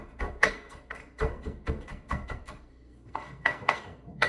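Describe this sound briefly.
Kitchen knife rapidly chopping fresh dill on a plastic cutting board, mincing it fine.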